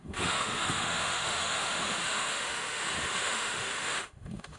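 A motor-driven power tool running with a loud, steady rushing noise, which cuts in abruptly and stops abruptly about four seconds later.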